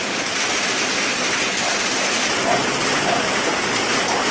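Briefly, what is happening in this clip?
Steady rain falling on leaves and surfaces, an even hiss of drops throughout.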